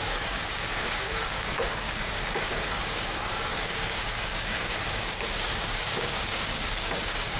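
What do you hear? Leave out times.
Radish and spinach sabzi sizzling steadily in oil in a nonstick wok as it is fried down and stirred with a wooden spatula.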